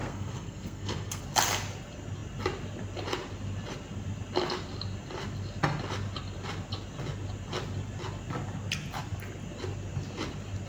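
A person eating close to the microphone: chewing and mouth smacks as she eats rice and fish by hand, heard as irregular small wet clicks. The sharpest click comes about one and a half seconds in.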